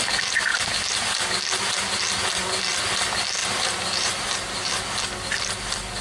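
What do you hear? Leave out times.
Model three-cylinder compressed-air radial engine running, a rapid, even train of air puffs and light mechanical clatter. It grows gradually quieter.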